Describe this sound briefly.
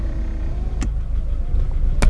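A car engine idling under two cats in a standoff yowling, with long, low, wavering cries.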